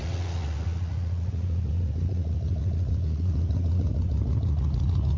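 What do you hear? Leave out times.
1969 Ford Galaxie 500's V8 engine idling steadily and loudly, with no revving.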